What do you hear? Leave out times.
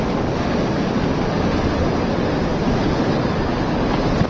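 Whitewater river rapids rushing loudly and steadily, heard close to the water from a kayak running through them.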